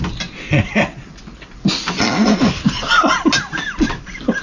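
People laughing, high-pitched and squealy, over a botched attempt to fold a tortilla. Two short knocks about a second in come before the laughter.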